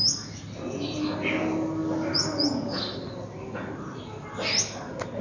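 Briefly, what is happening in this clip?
A bird chirping.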